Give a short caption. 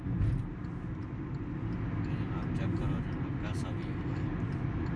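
Steady low rumble of a car driving at road speed, heard from inside the cabin: engine and tyre noise.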